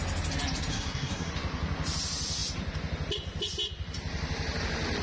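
Engine idling with a fast, even low pulse. A brief hiss comes about two seconds in, then three short horn toots just past the middle.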